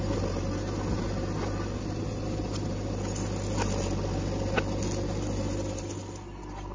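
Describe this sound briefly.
Diesel engines of a JCB 3DX backhoe loader and a Mahindra tractor running steadily under work, growing gradually louder.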